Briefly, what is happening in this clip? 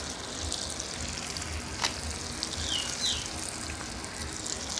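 Masala-coated snakehead fish pieces shallow-frying in oil on a flat tawa, a steady sizzle.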